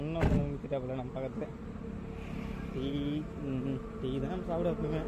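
Voices talking in untranscribed conversation, with one sharp knock less than half a second in.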